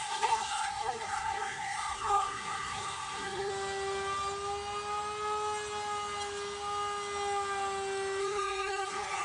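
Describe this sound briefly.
A handheld trim router's motor whines steadily as it cuts along a straightedge into a metal panel.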